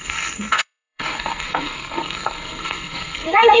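Okra frying in a pan with a low sizzle, with a few light clicks of a spoon against the pan as powdered spices are added and stirred in. The sound cuts out briefly about a second in. Near the end a louder, wavering, voice-like pitched sound comes in.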